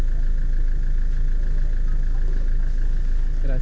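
Car engine idling, heard inside the cabin as a steady low rumble.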